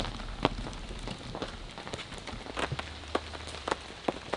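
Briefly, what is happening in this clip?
Rain falling on a truck's tarp awning and the campsite around it, heard as a steady hiss full of scattered drop ticks.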